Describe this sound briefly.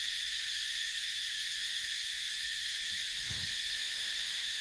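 Steady, high-pitched chorus of insects droning without a break, with a few faint clicks.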